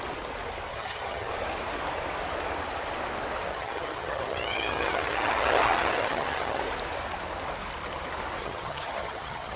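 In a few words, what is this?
sea waves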